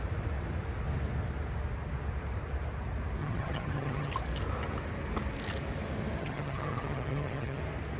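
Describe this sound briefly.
Steady rush of a shallow stream's current, mixed with a low rumble of road traffic.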